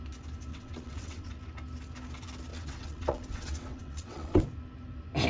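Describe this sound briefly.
A kitten hopping and pouncing on a wooden floor: small taps and a few sharp knocks and thumps over a faint steady hum.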